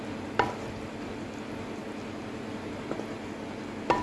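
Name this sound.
tableware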